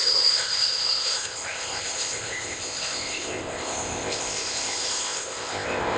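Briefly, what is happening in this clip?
A freight train of autorack cars rolling past, its wheels squealing in a thin steady high whine over the rumble of the cars.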